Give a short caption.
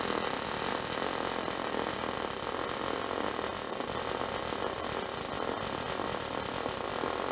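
MIG welder arc crackling steadily as a bead is laid on steel square hollow section.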